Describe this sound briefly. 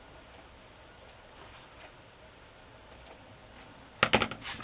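Hands handling a cotton fabric strip against an old hardcover book cover on a cutting mat.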